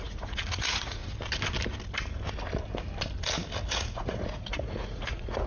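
Close-up eating sounds: a fried papad being bitten and chewed, giving several sharp, crisp crunches spread over a few seconds, the loudest about three and three and a half seconds in.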